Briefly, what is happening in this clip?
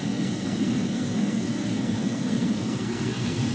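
Steady low engine drone heard from inside a vehicle cab, with no sudden changes.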